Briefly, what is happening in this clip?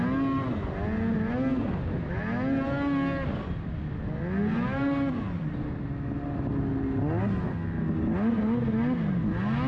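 Ski-Doo race snowmobile's 600 cc two-stroke engine revving up and down.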